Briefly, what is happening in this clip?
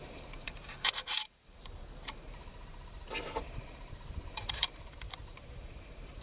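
Handling noise from an M1 Garand rifle: small metallic scrapes and rubbing with a few sharp clicks.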